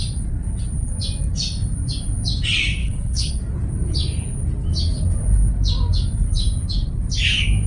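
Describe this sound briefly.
Small birds chirping over and over, short high chirps with a few longer falling calls, over a steady low rumble and a faint high pulsing tone.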